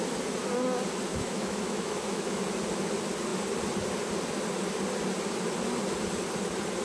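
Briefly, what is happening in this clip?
A swarm of honeybees buzzing, a steady dense hum from many bees in the air and on the frames as they gather around their caged queen on an open hive box.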